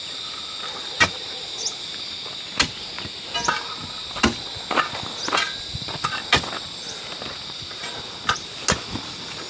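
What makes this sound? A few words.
digging tools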